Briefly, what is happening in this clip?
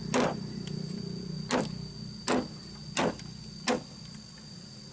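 Machete chopping bamboo poles.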